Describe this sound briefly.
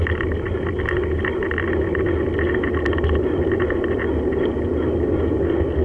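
A bicycle rolling along a rough, puddled lane, heard through a camera mounted on the bike: a steady rumble of tyres and travel noise with frequent clicks and rattles from the bike.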